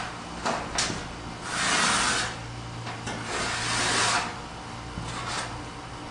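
Marker pen scraping along a galvanized sheet-metal panel as a cut line is drawn, in about four short strokes, each under a second, with a few light taps of the metal between them.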